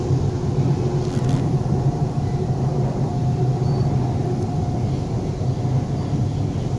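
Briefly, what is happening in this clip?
Namma Metro train running.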